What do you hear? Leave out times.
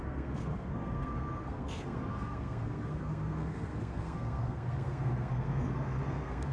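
Steady rumble of street traffic, with a few faint clicks.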